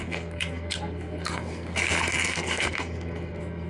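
Honey BBQ Fritos Flavor Twists corn chips being chewed close to the microphone: crisp crunching, heaviest just at the start and again from about two to three seconds in.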